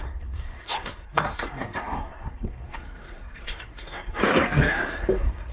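Scattered light clicks and knocks of a screwdriver and small metal parts at a motorcycle's rear wheel hub, with rustling of gloved hands handling them, as a tight small screw is worked out.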